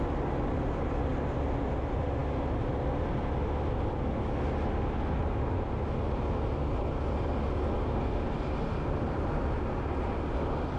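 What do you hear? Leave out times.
A road vehicle driving: a steady low engine hum with road and wind rumble.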